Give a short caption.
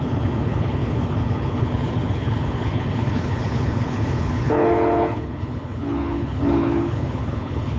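Semi-truck air horns blowing over a steady low rumble.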